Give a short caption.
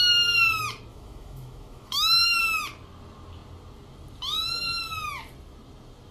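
A young kitten trapped in a narrow pipe meowing in distress.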